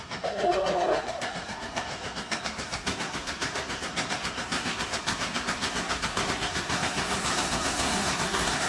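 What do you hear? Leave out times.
Streamlined C38-class Pacific steam locomotive 3801 passing at speed with a train of heritage carriages.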